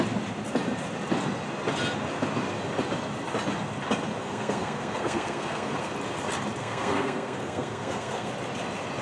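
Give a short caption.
Freight train of intermodal well cars, many of them empty, rolling past close by: a steady rumble of steel wheels on rail with clickety-clack from the wheels over the rail joints.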